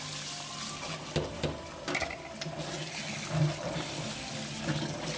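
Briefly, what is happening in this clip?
Tap water running steadily into a steel bowl of vegetables, with hands swishing and rubbing them in the water and a few short knocks.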